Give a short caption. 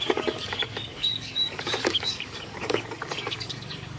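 Ducklings peeping in quick chains of short, high calls, with scattered sharp taps as their bills peck feed off the hard plastic bed of a toy truck.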